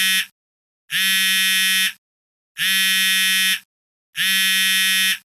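Mobile phone ringing with an incoming call: four buzzing rings, each about a second long at one steady pitch, with a short pause between them.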